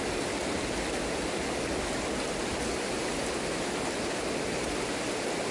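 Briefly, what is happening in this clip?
Steady rushing of a shallow river flowing over stones, with a few sharp knocks and snaps of dry sticks being handled.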